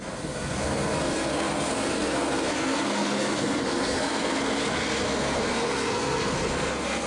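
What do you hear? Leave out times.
Airbus AS350 (H125) single-engine helicopter running close by, its rotor and turbine making a continuous din.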